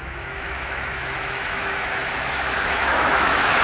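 A car approaching, its engine and road noise growing steadily louder as it draws close.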